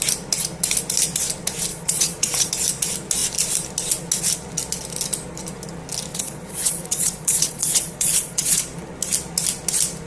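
Y-peeler scraping strips of tough rind off a raw pumpkin wedge, in many short strokes following quickly one after another, with brief pauses as the wedge is turned.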